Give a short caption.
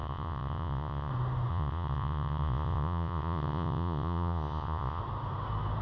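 Steady street traffic and riding noise from a moving electric bike, with the low hum of vehicle engines rising and falling as they pass.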